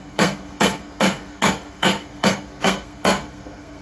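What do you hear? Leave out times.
A Type-C phone charger struck over and over with a hand-held wooden tool against a tiled floor.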